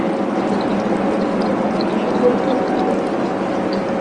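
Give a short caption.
Chopped shallots frying gently in butter and oil in a small steel pan over a gas burner: a steady sizzle and hiss with a faint steady hum beneath.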